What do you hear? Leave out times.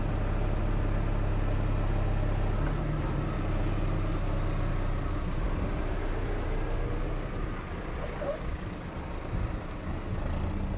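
New Holland T5050 tractor's four-cylinder diesel engine running steadily at working revs while its front-loader silage grab digs into maize silage.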